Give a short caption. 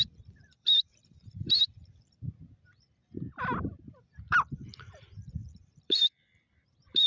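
Grey francolins (adult and chicks) calling.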